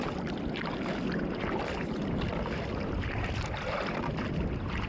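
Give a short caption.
Water rushing and splashing against the bow of a Fenn Bluefin-S surfski as it moves through light chop, with frequent short splashes, and a low rumble of wind on the microphone.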